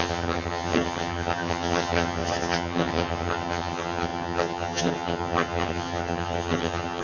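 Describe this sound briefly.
Metre-gauge train of the Chemins de Fer de Provence running, a steady rumble with irregular clicks of the wheels over rail joints.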